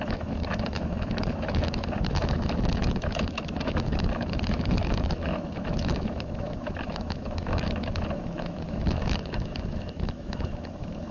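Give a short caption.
Bicycle ridden over a rough woodland dirt path: a steady rumble of tyres on the track with many small rattles and knocks from the mounted camera, and wind buffeting the microphone.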